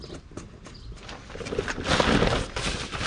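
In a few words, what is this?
packraft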